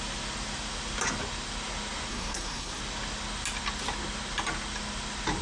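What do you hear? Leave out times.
Steady mechanical hum in the background.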